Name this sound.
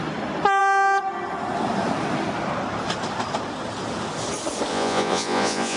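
train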